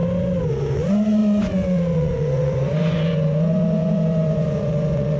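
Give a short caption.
The electric motors and propellers of an RC drone, heard through its onboard camera, give a steady whine of several close tones. The pitch rises and falls with the throttle.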